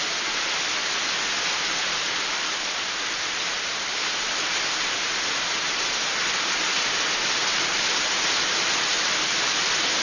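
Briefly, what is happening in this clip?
Heavy, steady rain.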